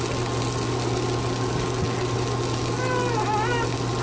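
Sausage patties sizzling steadily in a frying pan, over a low steady hum. A faint, wavering high call comes in about three seconds in.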